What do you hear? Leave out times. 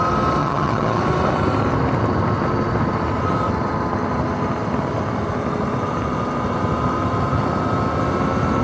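Sur-Ron X electric dirt bike's motor whine rising in pitch as it speeds up, over a steady rush of wind and tyre noise.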